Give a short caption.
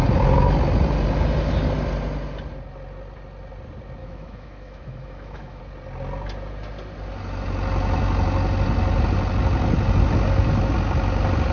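Four-cylinder diesel engine of a JCB 3DX Eco Xpert backhoe loader running as it digs and loads soil.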